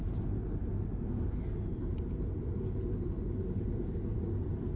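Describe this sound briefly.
Steady low rumble of the Vande Bharat Express (Train 18), an engineless electric multiple-unit train, running at speed, heard inside the passenger coach.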